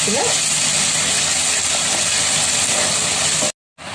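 Ginger-garlic paste, chopped onions and green chillies sizzling in hot oil in a nonstick kadai, a steady hiss. It cuts out suddenly for a moment near the end, then comes back a little quieter.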